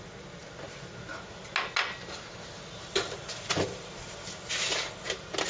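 Kitchen utensils and containers clinking and clicking while salt is readied for the soup pot: two sharp clicks close together about two seconds in, then scattered lighter clicks and clatter.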